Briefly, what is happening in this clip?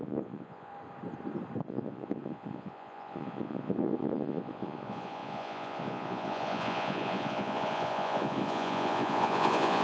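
Class 754 'Goggles' diesel locomotive hauling an express train approaches and passes.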